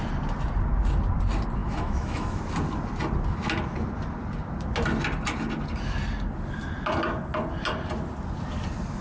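Metal parts of a gas grill being handled and slid out: scattered clinks and scrapes, the loudest a cluster about seven seconds in, over a low steady rumble.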